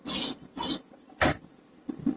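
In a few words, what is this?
spray paint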